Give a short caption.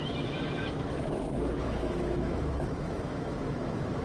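Steady low outdoor rumble, with a few light metallic clanks from the fuel transfer trailer's compartment and hose being handled.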